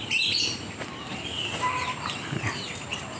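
Birds chirping faintly: short high calls and quick falling whistles, the loudest burst of calls about half a second in.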